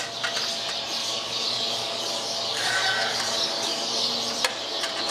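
Sheep bleating in a barn, with a few sharp metallic clicks of a wrench on the bolts of a steel sheep chute.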